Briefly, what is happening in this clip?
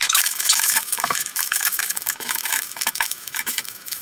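Cardboard and paper packaging rustling and crinkling as cosmetics are unpacked by hand. A stream of small taps and clicks comes from flat boxes and eyeshadow cards being picked up and set down on a table.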